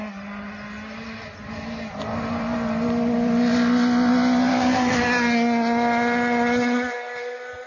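Rally car passing flat out on a gravel stage, its engine held at high, nearly steady revs, with a hiss of tyres on loose gravel. It builds to its loudest about halfway through, then drops away sharply near the end.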